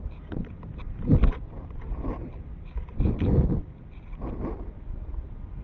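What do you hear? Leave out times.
Estes E12-4 model rocket motor firing at liftoff.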